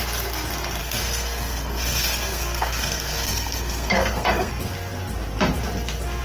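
Beaten eggs sizzling as they fry in a pan on a gas burner, with a few sharp knocks between about three and a half and five and a half seconds in as the pan is moved on the stove.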